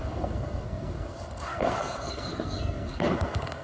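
Sharp cracks outdoors: one a little under two seconds in, then a quick cluster of several more just past three seconds, over a faint background hiss.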